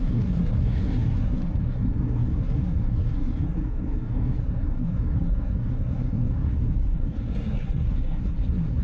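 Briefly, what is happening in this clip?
Steady low road and engine rumble of a vehicle cruising on a paved highway, heard from inside the cab.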